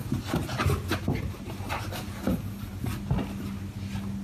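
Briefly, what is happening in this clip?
Cardboard box scuffing, rustling and knocking as a kitten and a cat wrestle in and against it, with irregular thumps of paws and bodies on the cardboard. A steady low hum runs underneath.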